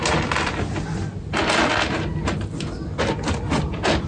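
A cat scratching and digging in pellet cat litter, with irregular short scrapes and rattles of the pellets; the longest and loudest scrape comes about one and a half seconds in.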